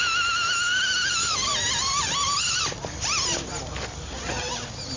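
Electric drive motor and gears of an RC rock crawler whining under throttle as it crawls over logs, the pitch wavering with the throttle. It cuts out about three seconds in, and a short burst of whine falling in pitch follows.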